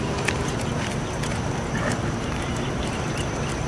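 Footsteps of a person and a dog walking on asphalt: light, irregular clicks of shoes and claws on the pavement over steady outdoor background noise.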